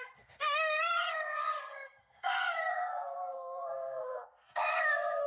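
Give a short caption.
Bulldog howling and whining to beg for food at the table.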